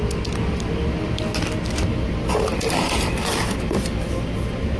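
Plastic snack wrappers crinkling and rustling as a wrapped gummy candy is handled and set back among other packaged snacks, with scattered light clicks and a busier patch of rustling ending in one sharp click about four seconds in.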